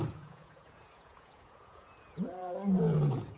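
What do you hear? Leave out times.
A lion roaring in a bout.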